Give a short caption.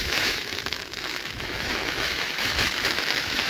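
Heavy rain falling steadily, a dense hiss that swells and eases, with wind buffeting the microphone in a few brief gusts.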